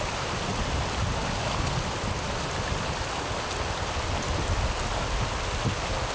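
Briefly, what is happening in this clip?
Shallow, fast mountain stream rushing over a rocky bed: a steady, even hiss of flowing water.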